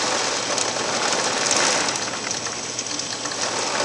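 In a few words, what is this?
rain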